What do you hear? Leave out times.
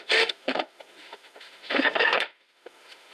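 Cordless drill-driver running in short bursts as it drives screws into a wooden workbench frame.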